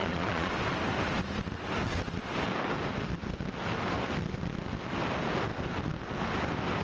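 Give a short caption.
Steady rush of wind over an FPV model plane's onboard camera microphone, mixed with the drone of its motor and propeller, with a few brief dips.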